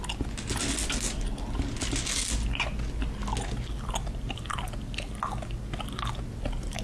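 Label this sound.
chewing gum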